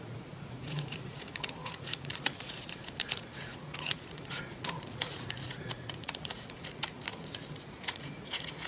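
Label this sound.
paper rustling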